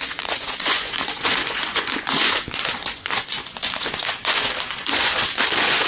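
Small clear plastic zip bags of round diamond-painting drills crinkling as a strip of them is handled and turned over, in uneven crackly bursts.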